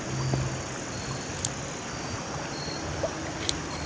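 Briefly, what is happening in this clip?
Creek water running over a shallow riffle, a steady, even rush.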